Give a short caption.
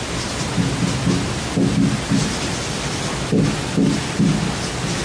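Marker pen writing on a whiteboard: faint squeaky strokes, with a few soft low bumps in between.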